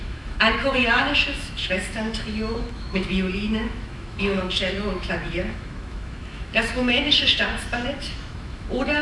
ratingen, grabenstrasse, stadtmuseum - ratingen, grabenstrasse, stadtmuseum, eröffnung
kurzausschnitt einer eröffnungsrede der ratinger bürgermeisterin
- soundmap nrw
project: social ambiences/ listen to the people - in & outdoor nearfield recordings